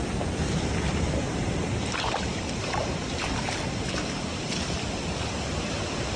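Steady rush of shallow running water, with a few footsteps in sandals splashing through it; the sharpest splash comes about two and a half seconds in.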